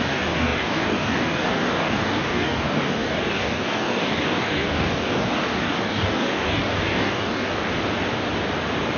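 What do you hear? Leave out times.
Wind blowing through trees, an even, steady hiss with no gusts or breaks.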